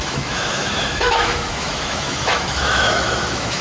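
Heavy rain outside, a faint steady hiss, with two short sniffs through the nose about a second in and again halfway through.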